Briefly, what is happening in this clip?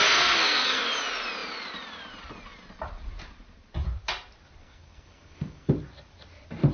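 Light wooden clicks and knocks of small boards being handled.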